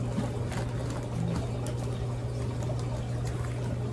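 Steady hissing background noise with a constant low hum beneath it, and a few faint knocks.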